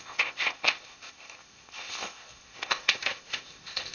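Pages of a thin paper instruction booklet being leafed through by hand: a run of short paper rustles and flicks, in two clusters with a quieter moment between them.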